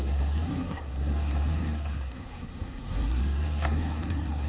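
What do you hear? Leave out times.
Caterpillar D6R XL crawler bulldozer's diesel engine working under load as it pushes brush and soil, its pitch rising and falling with the work.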